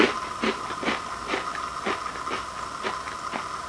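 Someone chewing a crunchy bite-size coconut and white chocolate chip cookie, about two crunches a second.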